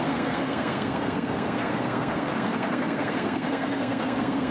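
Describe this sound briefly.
BNSF double-stack intermodal freight train approaching and passing, its noise growing steadily louder.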